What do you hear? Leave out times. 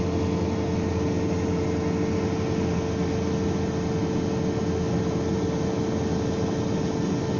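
Cessna 172D's six-cylinder Continental O-300 engine and propeller droning steadily, heard from inside the cabin on final approach, with a constant hum and airflow noise.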